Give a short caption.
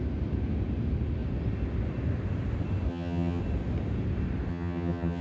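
Steady low rumble of a passing BNSF freight train, even in level throughout.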